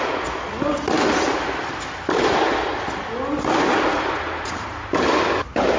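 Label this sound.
tennis ball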